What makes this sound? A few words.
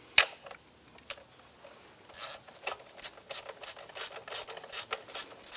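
ratchet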